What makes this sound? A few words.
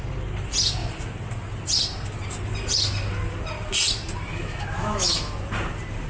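kitten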